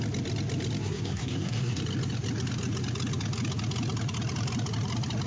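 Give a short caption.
Cars driving slowly past.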